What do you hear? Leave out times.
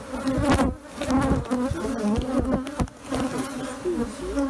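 A large swarm of Africanized honeybees buzzing densely around their exposed comb as it is handled, the buzz wavering in pitch, with frequent short knocks mixed in.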